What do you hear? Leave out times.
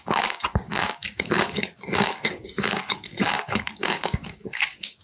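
Close-miked chewing of raw pleated sea squirt (Styela plicata): a rapid, unbroken run of crunchy, wet bites and chews, with a few louder wet stretches along the way.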